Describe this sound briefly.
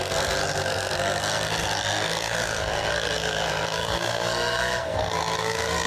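Car engine held at high revs through a burnout, its pitch wavering up and down as the throttle is worked, with the rear tires spinning in a cloud of tire smoke.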